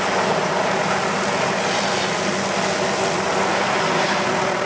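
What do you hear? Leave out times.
MD 500 helicopter's main rotor and turbine engine running loud and steady as it hovers with a tree-saw boom slung below.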